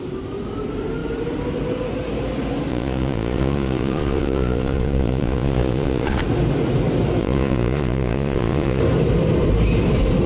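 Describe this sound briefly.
Car wash air-dryer blowers spinning up.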